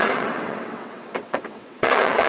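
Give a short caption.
Gunshots with a long echo.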